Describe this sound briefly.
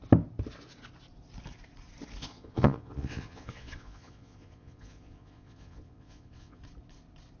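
Stack of soccer trading cards being leafed through one by one.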